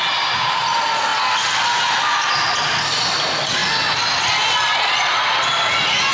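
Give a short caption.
Echoing hall noise of crowd chatter and voices from the stands and court, with sneakers squeaking on the court floor and a volleyball being played.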